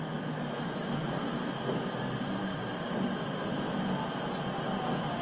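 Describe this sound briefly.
Running noise heard inside a JR West 227 series electric train: a steady rumble of wheels on rail with a low hum.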